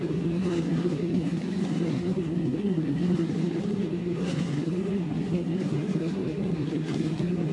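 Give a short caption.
Airbus A320 heard from inside the cabin while taxiing. The engines give a steady, even drone, and the wheels rolling over the taxiway add irregular soft thumps.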